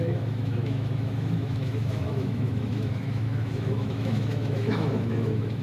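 Indistinct chatter from several people over a steady low mechanical hum.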